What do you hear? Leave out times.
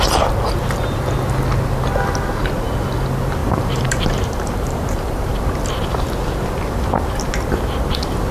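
Close-up eating sounds of a person chewing rice and dal, with wet mouth clicks and smacks and fingers squishing and mixing the food on a steel plate, over a low steady hum.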